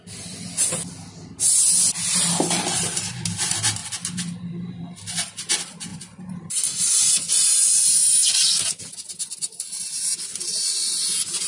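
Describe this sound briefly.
Paper template rustling and sliding over a sheet of XPS foam board, with a marker scratching along the template's edge as its outline is traced onto the foam. The handling comes in several hissy bursts with quieter gaps between.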